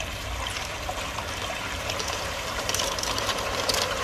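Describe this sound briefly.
Garden pond water feature trickling steadily.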